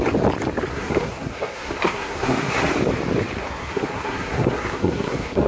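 Wind-driven salt-water waves at king tide surging against a concrete bulkhead and washing over its steps, with gusting wind buffeting the microphone. There is a sharp crack about one and a half seconds in.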